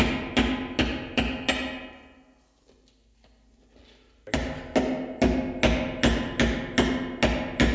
Sound effects > Objects / House appliances
A hammer hammering a nail in distance.